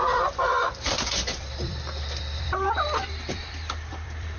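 Chickens clucking: two short calls right at the start and another about three seconds in.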